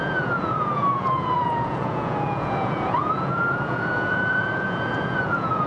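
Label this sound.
siren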